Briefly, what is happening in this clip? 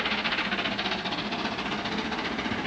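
Whistle of the steam locomotive Oliver Cromwell, a BR Standard Class 7.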